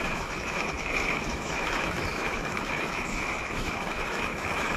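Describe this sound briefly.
Steady rush of flowing river water, with low wind buffeting on the microphone.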